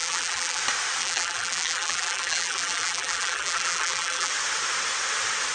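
Steady sizzling of mushrooms and chopped onion frying in oil in hot pans, with the mushrooms' released juice cooking off. A few light clicks come in the first half as a spatula scrapes the onion from a bowl into the frying pan.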